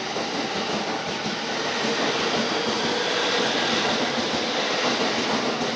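JR East E231 series commuter train running past close by along the platform: a steady rush of wheels on rail and running gear. It grows a little louder about two seconds in, with a steady hum underneath.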